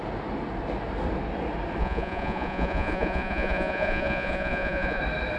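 Mumbai Metro train pulling in along the platform: a steady rumble of the carriages rolling past. About halfway through, a high electric whine joins in, with a tone gliding downward.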